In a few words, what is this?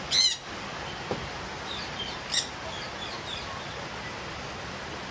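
parrot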